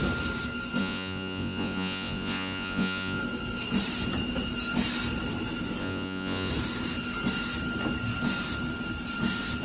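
Automatic chalk-mark defect cross-cut saw running: a steady high machine whine, with short hissing bursts about once a second.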